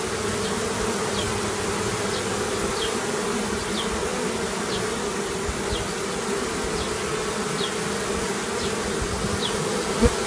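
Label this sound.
honeybees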